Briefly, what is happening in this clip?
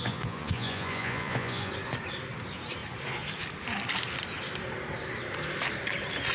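Backyard chickens clucking and calling now and then from the coop.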